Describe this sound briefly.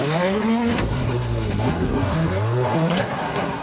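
Ford Fiesta rally car's turbocharged EcoBoost engine revving hard, its pitch climbing and dropping back again and again as it is driven flat out and slid, with tyres skidding.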